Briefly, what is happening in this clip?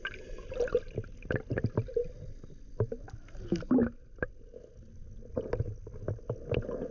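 Sea water sloshing and gurgling around a camera held at and just under the surface, with many sharp knocks and clicks as it moves through the water.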